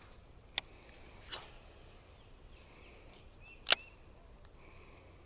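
Steady high-pitched insect buzz in the creek-side trees, with two sharp clicks from the baitcasting reel being handled, one about a second in and a louder one near four seconds in.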